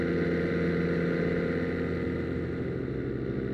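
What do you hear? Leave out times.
Miniplane paramotor's two-stroke engine running steadily in flight.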